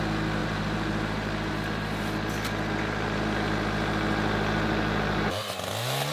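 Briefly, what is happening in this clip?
Tractor engine running steadily under a front-loader grapple.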